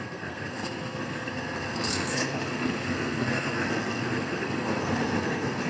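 Passenger coaches of a departing train rolling past along the platform, a steady rumble of wheels on rail that grows louder from about two seconds in as the train gathers speed. A couple of brief high wheel squeals come near one and two seconds in.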